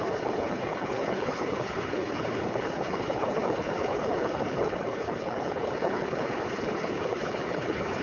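Suzuki Alto 800's heater/AC blower fan running loud: a steady rush of air through the dashboard vents.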